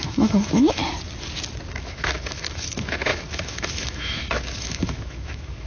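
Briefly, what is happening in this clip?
A knife trims and scrapes the stem of a bolete mushroom held in plastic-gloved hands, with the crinkle of the gloves and the crackle of conifer needles and debris: a run of small clicks and scrapes.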